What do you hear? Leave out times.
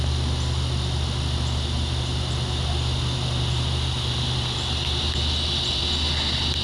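Steady outdoor ambience: a low, even rumble.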